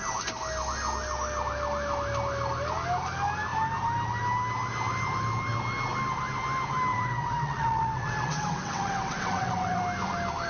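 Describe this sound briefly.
Fire engine sirens heard from inside the cab.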